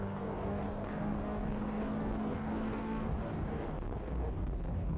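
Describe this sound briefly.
Historic rally car's engine heard from inside the car, driven hard: it revs up through several quick gear changes, holds a high steady note at speed.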